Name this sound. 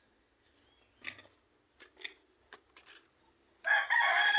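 rooster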